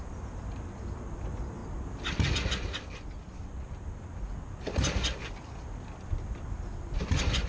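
1954 Matchless G3/LS single-cylinder engine being kick-started three times, about two and a half seconds apart: each kick is a sharp thump with a brief mechanical clatter as the engine turns over, and it does not catch and run.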